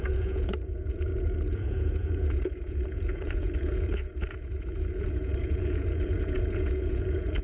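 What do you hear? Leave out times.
Wind buffeting and road rumble picked up by a bicycle-mounted camera while riding: a steady heavy low rumble with frequent small clicks and rattles from the road surface.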